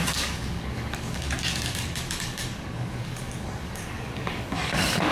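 Cut paper pieces being handled and laid on a layered paper picture: light rustles and small taps, with one brief, louder rustle about five seconds in.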